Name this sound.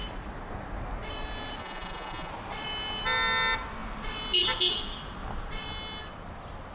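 car horn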